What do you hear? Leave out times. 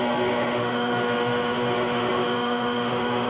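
Shop Fox molder running steadily while a curved round-casing blank is hand-fed through its cutterhead, milling the molding profile: a continuous machine drone with several held tones and no pauses.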